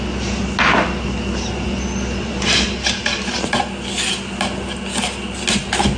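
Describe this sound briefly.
Wire balloon whisk beating flour into pancake batter in a plastic mixing bowl.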